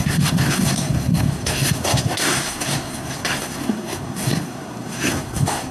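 Dog playing with a hard plastic Nalgene bottle: irregular hollow knocks and clatters as the bottle is batted and mouthed on snowy ground. They are busiest in the first half and thin out after about four seconds.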